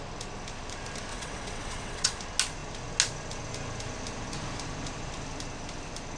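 Three sharp clicks in quick succession partway through, from the tablet's parts being handled during disassembly, over steady background noise with faint, fast, regular ticking.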